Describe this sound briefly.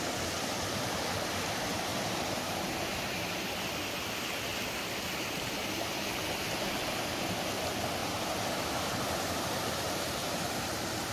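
Small rocky brook rushing over stones and low cascades: a steady, even rush of water.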